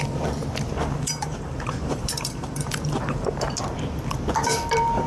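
Metal ladle clinking and scraping against a large porcelain bowl while scooping udon in broth: a run of sharp clinks, a few ringing briefly, most clustered near the end.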